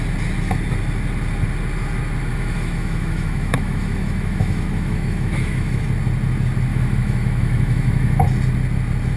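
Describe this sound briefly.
A steady low machinery hum with a fast, even pulse on the drilling rig, broken by a few short sharp clicks and knocks.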